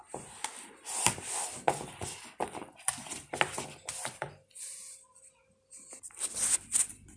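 Metal spoon stirring and scraping sticky pizza dough around a plastic bowl: irregular soft knocks, scrapes and squelches, with a short pause a little past halfway.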